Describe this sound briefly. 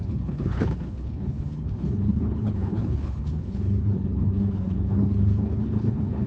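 Ford Ranger Raptor's 2.0-litre EcoBlue twin-turbo four-cylinder diesel working hard as the pickup is driven in slides on snow. The engine note falls and climbs again several times.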